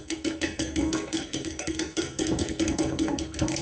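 Metal fork beating egg into apple and pumpkin purée in a glass bowl: rapid, steady clinks of the fork against the glass, several a second, with the bowl ringing faintly beneath.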